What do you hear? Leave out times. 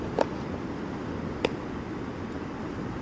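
Small knife slicing shallots on a metal lid, giving sharp, scattered taps of the blade on the metal.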